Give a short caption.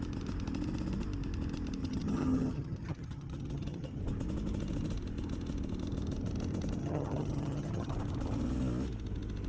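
Two-stroke Gas Gas enduro motorcycle engine heard from the bike itself while riding a dirt track at low to middling revs, the pitch rising and falling with the throttle.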